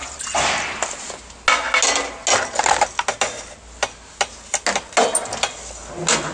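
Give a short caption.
A wetted glass evacuated tube being pushed and twisted up into the solar collector's silicone manifold gasket: scattered knocks and clicks of glass against the fittings.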